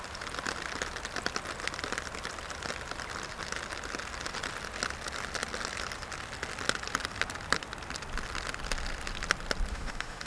river Drava, Loka - playing with rain drops from umbrella onto surface of water